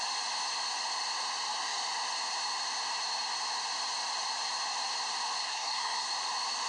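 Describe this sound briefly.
Mirage 2000D's SNECMA M53 turbofan running on the ground: a loud, steady rush with a high whine.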